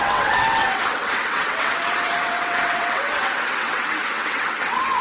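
Audience applauding loudly, with a few cheering voices and a held whoop about one and a half seconds in.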